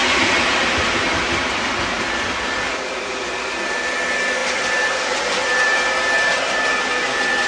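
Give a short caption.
MTH O-gauge ES44AC model diesel locomotive pulling a string of grain hoppers along the track: steady running noise of wheels and motors mixed with the locomotive's diesel engine sound.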